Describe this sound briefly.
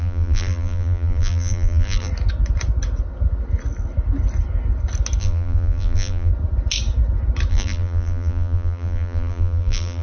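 Allen key turning the socket-head screws of a milling-machine table stop: scattered small metallic clicks and ticks over a steady low hum.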